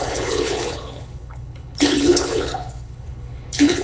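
Toilet flushing, water rushing steadily in the bowl and easing off about a second in, followed by two short, louder bursts of water sound.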